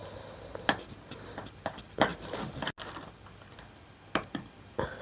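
Scattered light clicks, taps and faint scrapes as a spoon works thick whipped cream in a bowl, then plastic being handled after a brief dropout about three seconds in.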